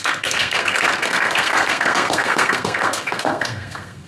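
An audience applauding, the clapping dying away near the end.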